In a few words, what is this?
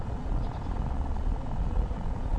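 vehicle engine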